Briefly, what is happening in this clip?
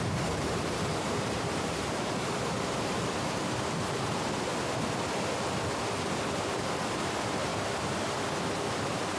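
Mountain stream rushing over rocks, heard from the road above as a steady wash of water noise. A brief low bump.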